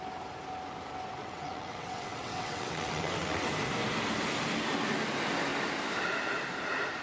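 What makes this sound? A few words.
level crossing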